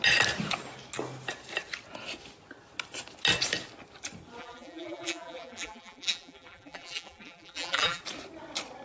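Close-up eating sounds: wet biting, sucking and chewing of soft seafood, with many sharp mouth smacks and clicks. The loudest come about half a second, three and a half and eight seconds in.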